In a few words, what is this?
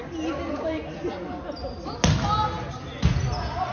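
volleyball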